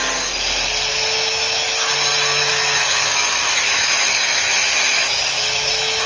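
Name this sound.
angle grinder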